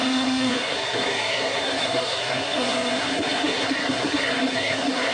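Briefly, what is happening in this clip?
Cocoon Create 3D printer (a rebadged Wanhao Duplicator i3) printing its first layers: the stepper motors whine in short tones that start, stop and jump in pitch as the print head moves, over a steady fan hum.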